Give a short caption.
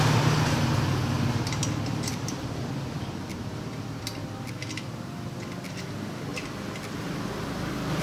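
Scattered small metal clicks and taps as a bolt and steel bracket are handled and fitted to a motorcycle's exhaust mount.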